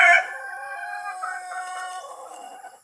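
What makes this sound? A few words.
rooster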